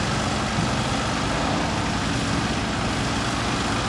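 A brush fire truck's heavy engine running steadily with a low hum, under a steady hiss.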